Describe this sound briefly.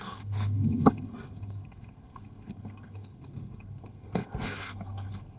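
Small knife cutting raw octopus tentacles on a miniature wooden cutting board.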